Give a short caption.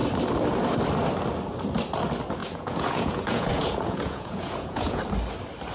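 Rustling and crinkling of a cardboard shipping box and its packing being unpacked by hand, with scattered knocks and thumps.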